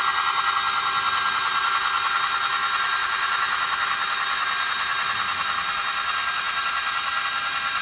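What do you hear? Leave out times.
Model diesel locomotive's sound decoder (Soundtraxx Tsunami) playing a diesel engine running at low power, a steady buzzy drone through the loco's small speaker.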